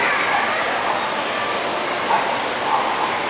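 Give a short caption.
Hubbub of a busy indoor public space: scattered, indistinct voices echoing in the hall.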